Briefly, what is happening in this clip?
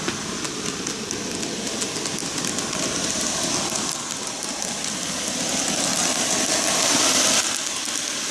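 N-gauge model electric trains of the Keihan 1000 and 7200 series running on canted model track: a steady mechanical running hiss with small clicks from the wheels on the rails.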